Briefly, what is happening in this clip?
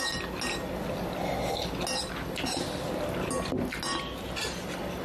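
Metal spoons and forks clinking against bowls as two people eat: a scattering of light, irregular clinks.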